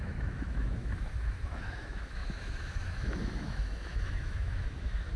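Wind buffeting an action camera's microphone in a steady low rumble, over the hiss of skis sliding on packed snow.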